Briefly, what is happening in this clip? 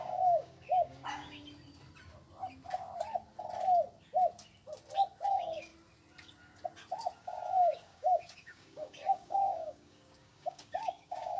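Birds calling: bouts of quick, short, falling notes, several to a bout, repeated with short pauses between bouts.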